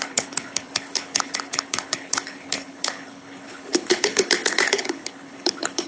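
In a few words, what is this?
craft items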